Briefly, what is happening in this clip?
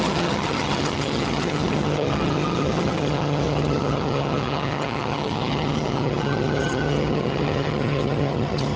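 Monighan 9W walking dragline working: a steady low machinery hum.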